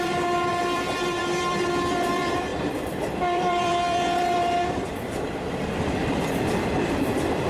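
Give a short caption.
Passenger coaches of an express train passing at speed, the wheels clattering over rail joints in a steady rush of rolling noise.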